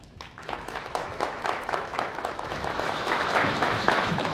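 A small audience applauding, swelling over the first second or so and starting to die away near the end.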